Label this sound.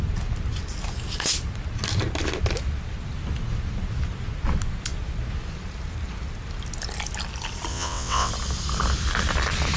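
soda pour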